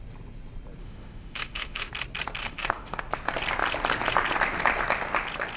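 Camera shutters clicking in rapid bursts, several cameras at once, starting about one and a half seconds in and growing denser.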